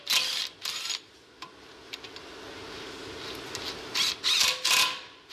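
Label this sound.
air tool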